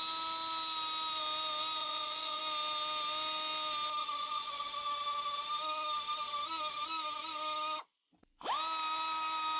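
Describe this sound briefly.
Handheld high-speed rotary tool with a small abrasive point, running at a steady high whine and grinding on a metal step pulley; the pitch sags slightly and wavers as it bears on the work.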